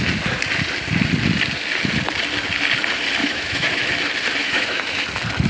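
Bicycles rolling along a dirt trail: tyres on dirt and pine needles, a steady hiss with irregular low bumps and a few light clicks.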